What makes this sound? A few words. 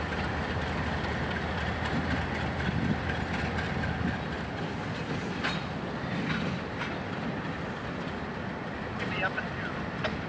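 diesel locomotive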